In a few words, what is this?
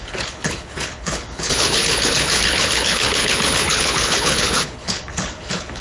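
robot footsteps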